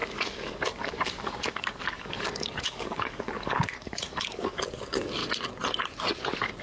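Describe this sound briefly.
A person biting and chewing braised pork belly up close.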